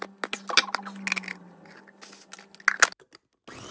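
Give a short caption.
Water running steadily into a stainless steel pot of freshly picked wild garlic leaves as they are washed by hand.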